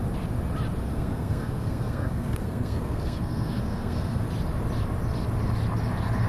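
Short bird calls repeated a couple of times a second over a steady low hum.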